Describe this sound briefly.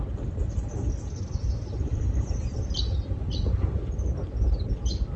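Wild goats bleating.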